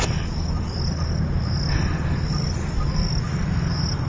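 Crickets chirping in a run of short, high-pitched trills repeating about twice a second, over a low steady rumble, with a single click just after the start.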